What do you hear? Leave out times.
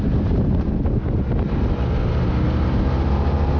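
Vehicle engine running under way, its pitch slowly rising and falling with changes of speed, over steady road and wind noise.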